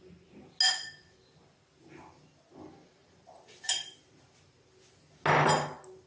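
A metal spoon clinks against a glass bowl of paneer stuffing, two sharp strikes that ring briefly. Near the end comes a louder, fuller clatter as the bowl is put down on the counter.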